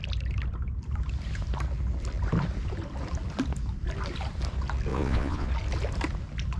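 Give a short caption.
Canoe paddle strokes in calm floodwater: the blade dipping and pulling, with small splashes and drips.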